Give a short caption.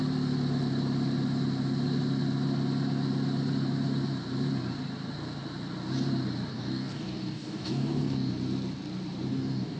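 Off-road 4x4's engine revving.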